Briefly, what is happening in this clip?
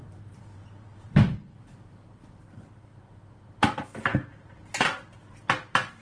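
Kitchen clatter of utensils scraping and knocking against a stainless steel mixing bowl and a metal baking tray: scattered sharp knocks and scrapes, over a steady low hum.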